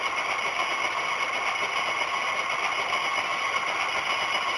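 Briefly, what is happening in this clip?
Model diesel locomotives' small electric motors whining steadily as they run slowly along the track, with the running gear rattling.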